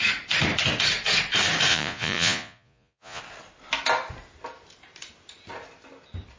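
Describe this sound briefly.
OSB sheets being handled and fitted against wooden knee-wall framing: a run of irregular thumps and knocks, with stretches of scraping and rubbing as the boards are shifted into place.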